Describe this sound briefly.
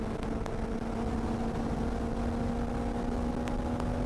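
Kawasaki Z800 inline-four engine at highway speed, its note climbing slowly under load.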